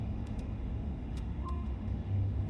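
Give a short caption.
Light, scattered clicks of steel tweezers and a small watch movement bridge touching a steel bench block.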